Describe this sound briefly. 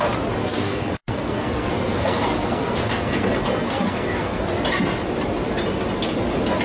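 Busy buffet-restaurant din: a steady low rumble of crowd chatter and room hum, with a few light clicks of metal tongs on steel serving trays.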